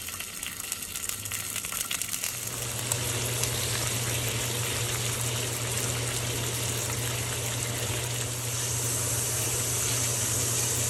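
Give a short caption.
Fatty pork belly slices sizzling in hot oil in a wok as they are pan-fried.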